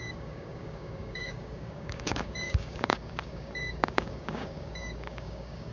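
Fieldpiece SC440 clamp meter giving a short high beep about every second and a quarter, its warning that it is reading over 30 volts across the 48-volt golf cart battery pack. The battery charger's cooling fan hums steadily underneath, and there are a few clicks and knocks in the middle.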